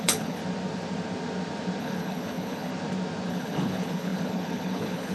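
Steady mechanical room hum, with one sharp click about a third of half a second in.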